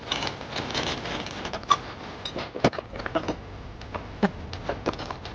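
Metal clanks, clicks and rattles of trailer-hitch hardware being handled as a trailer is hooked up to a pickup's weight-distribution hitch, a few of the knocks ringing briefly.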